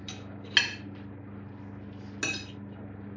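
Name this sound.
cutlery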